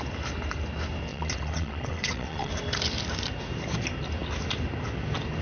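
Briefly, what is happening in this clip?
A person biting and chewing a chicken kebab roll in rumali roti with raw onion, close to the microphone, with scattered small crunching clicks over a steady low hum.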